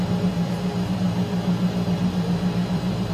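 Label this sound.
hum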